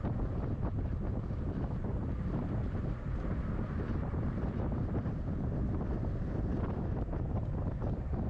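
Wind buffeting the microphone of a mountain biker's camera while riding: a loud, steady low rumble with many small clicks and rattles mixed through it.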